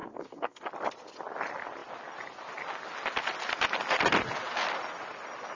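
A hang glider pilot's running footsteps on grass during a towed launch, a few quick footfalls a second, giving way to a rising rush of wind on the glider-mounted camera's microphone as the glider lifts off and picks up speed.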